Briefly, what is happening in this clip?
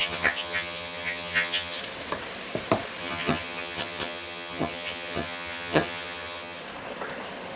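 Chola poori deep-frying in hot oil in a kadai: a steady sizzle.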